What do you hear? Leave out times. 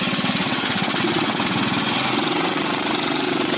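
The small single-cylinder engine of a 1969 Rupp Roadster mini bike runs, just started, its pitch rising and falling as it is ridden off.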